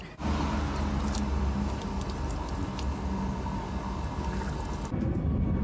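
Water running from the tap of a street-side drinking-water cooler into cupped hands, under low wind rumble on the microphone. A little before the end the sound changes to general outdoor street noise.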